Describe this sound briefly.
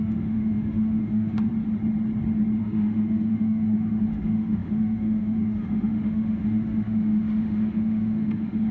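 Steady low drone inside the cabin of a Boeing 777-300ER taxiing on its GE90-115B engines, level and unchanging throughout.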